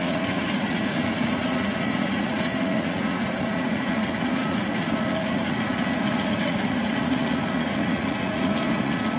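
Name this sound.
jet engine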